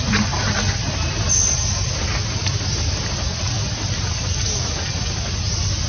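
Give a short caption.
Outdoor background sound: a steady high-pitched drone over a low rumble.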